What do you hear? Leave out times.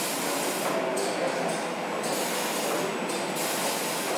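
Robotic paint sprayer coating a car body in a spray booth: a steady rushing hiss of atomized paint and booth air, its high hiss dropping out briefly several times as the spray pauses.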